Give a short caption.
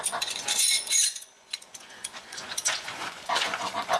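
Metal sliding barn-door trolleys clinking and rattling as they are handled.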